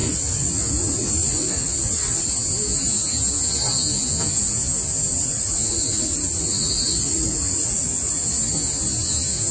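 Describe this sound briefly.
Steady, high-pitched buzzing chorus of night insects.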